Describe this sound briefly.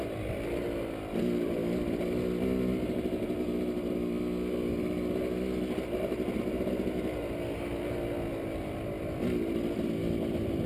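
Yamaha dirt bike engine running under the rider on a trail, revving up and down with the throttle.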